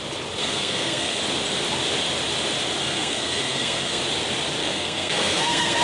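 Steady rain hiss, suddenly louder for the last second, when a cat gives one short, even meow.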